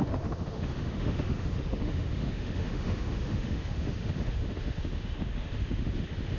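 Wind buffeting the microphone of a paraglider pilot's camera in flight: a steady, low rush of wind noise.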